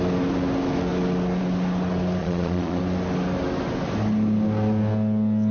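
Cruise ship typhon horns sounding in long, steady blasts as a horn concert on departure: one deep horn holds until about three and a half seconds in, then a different, slightly higher horn takes over. A rushing noise lies under the first horn and drops away near the end.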